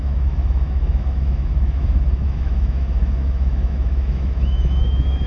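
Steady low rumble of wind buffeting the microphone, mixed with the passing Coast Guard buoy tender Sundew and the lake water. Near the end there is a brief high whistle and then a short pitched call.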